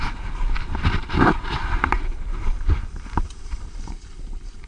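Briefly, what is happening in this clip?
Skis sliding and scraping over snow.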